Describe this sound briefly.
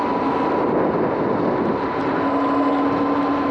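Sur-Ron X electric dirt bike riding along a wet road: a steady high whine from the electric motor and drivetrain, creeping slowly up in pitch, with a lower hum joining it, over a continuous rushing noise.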